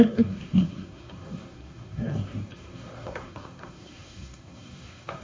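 A few light clinks and knocks of tableware at a meal, including a couple of sharp clicks in the second half, mixed with short murmured voice sounds in the first half.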